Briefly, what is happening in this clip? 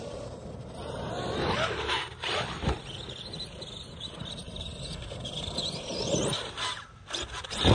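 Electric RC monster truck running over loose dirt: its motor whine rises and falls with the throttle over tyre and dirt noise.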